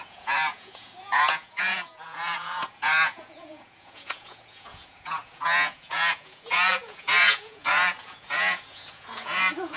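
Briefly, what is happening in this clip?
Domestic geese honking over and over in quick runs of short, loud calls, with a couple of brief lulls.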